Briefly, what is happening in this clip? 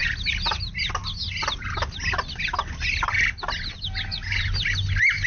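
A mother hen and her ten-day-old chicks.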